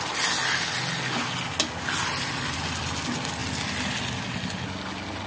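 Raw chicken pieces sizzling in a hot pan of fried onion-tomato masala while a spatula stirs them, with a sharp knock of the spatula against the pan about one and a half seconds in.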